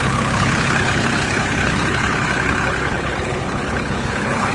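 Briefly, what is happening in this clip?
Tractor engine running steadily under load while pulling a potato digger, with a fast, regular clatter from the machinery.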